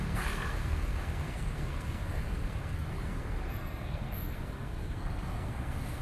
Shuangcheng St., Taipei City - Night in the park
Night in the park, Traffic Sound, Kids game noise, Voice chat among high school students
Please turn up the volume a little.
Binaural recordings, Zoom 4n+ Soundman OKM II
Zhongshan District, Shuāngchéng Street, 5號2樓, 17 February 2014, ~20:00